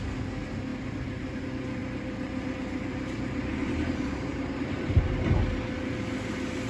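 Farm loader engine running steadily with a constant whine while its bucket scoops wood chips off a concrete floor. A brief heavier low rumble comes about five seconds in.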